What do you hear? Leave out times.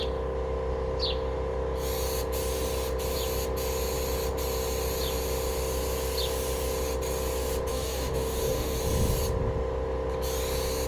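HVLP paint spray gun spraying, a steady hiss of air and atomised paint that stops briefly a few times, over a steady hum.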